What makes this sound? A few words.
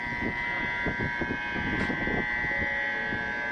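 departure bell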